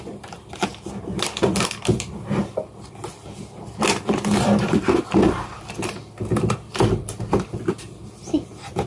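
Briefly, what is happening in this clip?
Irregular plastic clicks, taps and knocks from handling a toy mini claw machine.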